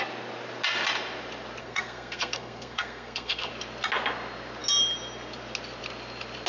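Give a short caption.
Scattered metal clicks and clinks of a wrench working the stud nuts on a street sweeper's pickup broom core.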